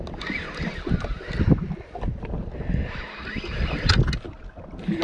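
Spinning reel being cranked to bring a hooked red grouper up to the boat, with wind rumbling on the microphone. A few sharp clicks come about three and a half seconds in and again near the end.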